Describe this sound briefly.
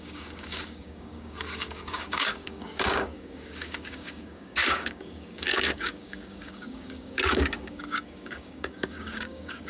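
Airsoft pistol being pushed into and drawn out of a Kydex holster: a dozen or so irregular hard plastic clicks and snaps with short scrapes as the pistol seats against and pulls past the holster's retention.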